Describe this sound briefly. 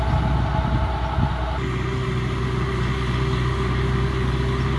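Kubota M6040 tractor's diesel engine running steadily under load while it pulls a rotary tiller through dry soil. The sound grows slightly fainter as the tractor moves off across the field.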